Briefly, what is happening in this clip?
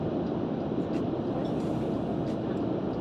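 Steady cabin noise of a Boeing 787-9 Dreamliner in flight, an even, deep rush, with a few light clinks of a spoon against a china soup bowl.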